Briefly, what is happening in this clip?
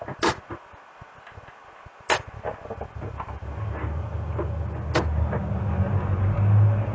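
Handling noise from an opened LCD TV being turned over and worked on: several sharp clicks and knocks of its metal chassis and plastic bezel.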